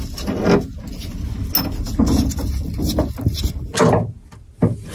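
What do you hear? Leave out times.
Old marine engine mounts being worked by hand, turned and pulled off their studs and set down: a handful of sharp knocks and clunks, with rubbing and scraping in between.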